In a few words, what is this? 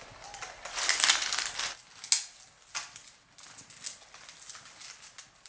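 fire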